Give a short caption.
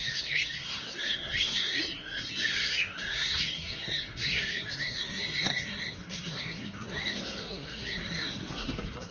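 A flock of cockatiels calling all together: a continuous jumble of short, high chirps and squawks.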